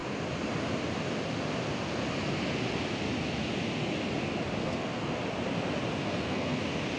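Steady rushing of a river in flash flood, fast turbulent floodwater churning past.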